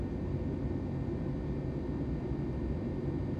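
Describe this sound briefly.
Cabin noise of an Airbus A321neo in the climb, heard from a window seat beside the wing: its Pratt & Whitney PW1100G geared turbofans running steadily at climb power, a broad, even rumble with faint steady whining tones above it.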